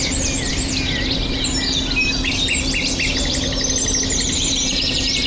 Waking up at my parents house
Bird activity recorded directly from my bedroom during a visit to my parents house. Used a LS5 at maximum gain.